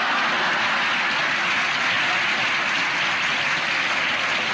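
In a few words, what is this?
studio audience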